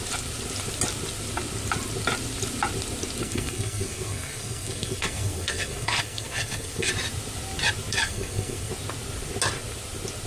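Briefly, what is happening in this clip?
Chopped garlic and onion sizzling in hot oil in a small saucepan, with a steady frying hiss. A metal spoon stirs them.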